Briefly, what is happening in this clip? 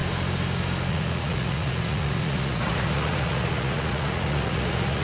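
An engine idling steadily, a low even hum with a constant hiss over it.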